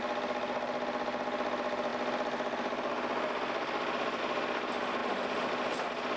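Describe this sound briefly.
Tractor engine idling steadily close by, a constant even running note.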